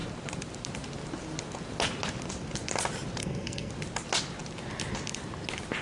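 Wood campfire in a metal fire ring crackling, with scattered sharp pops over a low steady hiss; the loudest pops come about two and four seconds in.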